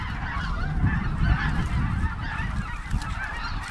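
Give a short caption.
A huge flock of geese flying overhead, many birds honking at once in a constant, overlapping chorus, with wind rumbling on the microphone.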